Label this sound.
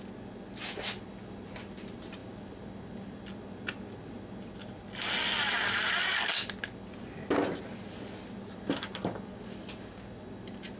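cordless drill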